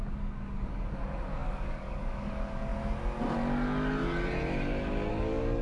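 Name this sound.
car engine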